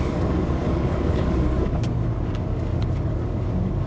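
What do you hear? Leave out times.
Train interior noise as the train pulls away from the station from a standstill: a steady low rumble with a few sharp clicks from the running gear.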